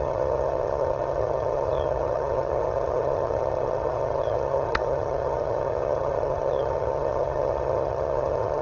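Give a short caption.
Steady radio static from an analog FPV video link's audio channel.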